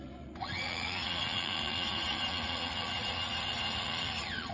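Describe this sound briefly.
Electric motor of a rail-mounted concrete wall saw, running free with no blade fitted.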